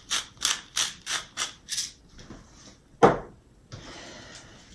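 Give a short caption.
Pepper mill grinding pepper.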